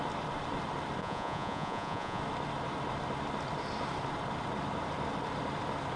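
Kyocera FS-4300 laser printer running after power-up: a steady mechanical hum and whir with a faint steady tone.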